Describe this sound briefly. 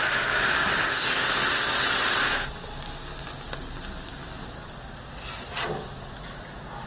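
Food sizzling on a hot griddle, in stretches of hiss that start and stop abruptly.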